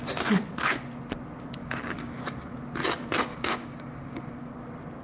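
A table knife scraping cold, hard butter across the crusty face of a toasted bagel: a quick run of about four scraping strokes, then three more about three seconds in.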